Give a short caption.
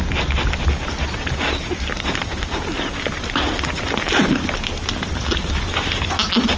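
Nigerian Dwarf goat doe licking and nuzzling her newborn kid clean.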